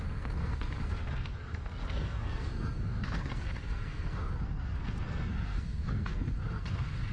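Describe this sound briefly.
Mountain bike descending a dirt jump trail at speed: steady wind rumble buffeting the microphone, with tyre noise on dirt and frequent sharp clicks and rattles from the bike over the rough ground.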